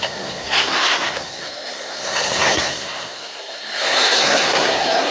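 Lionel 2-6-4 steam locomotive toy train running on tubular three-rail track, its motor and wheels clattering along the rails, with a few sharp clicks about a second in. The noise swells about four seconds in as the engine passes close by.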